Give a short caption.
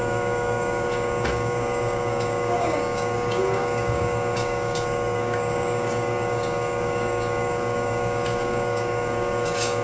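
A steady electrical hum made of several even, unchanging tones, with a few faint short clicks scattered through it.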